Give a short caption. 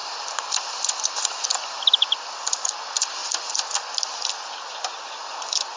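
Birds feeding at a window feeder.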